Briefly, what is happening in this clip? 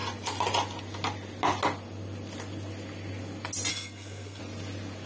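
A metal spoon knocking and scraping against a nonstick frying pan as a spoonful of butter is worked off it onto grated carrot, apple and sugar: a handful of separate clicks and knocks.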